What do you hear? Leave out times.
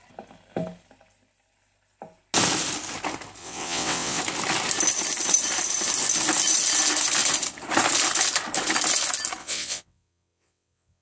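Cookie Crisp cereal poured from its box into a bowl.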